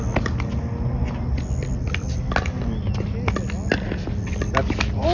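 Pickleball paddles striking a hard plastic ball during a rally: sharp pops at irregular intervals, the loudest about two and a half seconds in and again just over three and a half seconds in, with fainter pops between.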